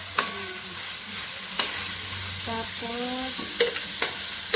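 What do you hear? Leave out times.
Parboiled chicken pieces and minced garlic sizzling in oil in a stainless steel wok, with a metal spatula repeatedly scraping and clicking against the pan as they are stirred.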